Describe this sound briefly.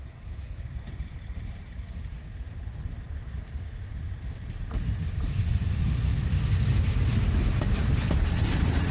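CP Class 450 diesel multiple unit running slowly into the station and past at close range.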